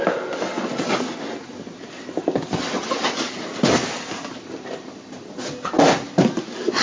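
Cardboard boxes being handled: a retail box lifted out of a shipping carton and turned over with scraping and rustling. It is then set down on a wooden tabletop, with two sharp knocks near the end.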